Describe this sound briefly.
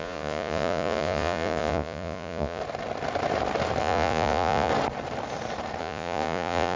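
Heavy rain drumming on the tent fabric, heard from inside the tent as a dense, steady patter. Its loudness drops and jumps back abruptly several times.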